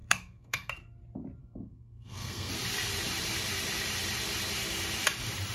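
Three quick clicks of the drive's three-way start switch being pushed, then the belt grinder running with a steady rushing whoosh for about four seconds. The whoosh dies away near the end as the motor winds down.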